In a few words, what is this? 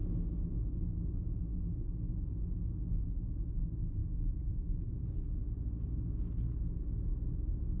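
car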